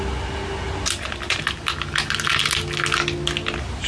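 A quick, irregular run of light clicks and taps, starting about a second in and lasting almost to the end, over a faint steady low tone.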